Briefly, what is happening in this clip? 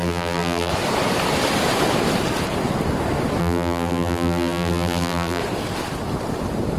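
Ocean surf washing through the shallows and waves breaking, heard close to the water, with wind buffeting the microphone.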